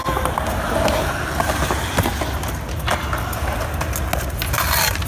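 Kick scooter and skateboard wheels rolling on concrete as a steady low rumble, with several sharp clacks of wheels and decks hitting the ground.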